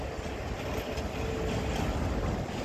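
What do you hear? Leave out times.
Diesel locomotives rolling slowly past in reverse.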